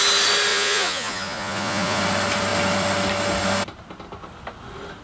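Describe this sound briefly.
A few light handling knocks.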